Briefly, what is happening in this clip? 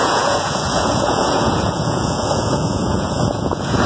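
Steady rushing noise of wind buffeting the microphone together with the hiss and scrape of sliding downhill over packed snow, rising and falling a little without pause.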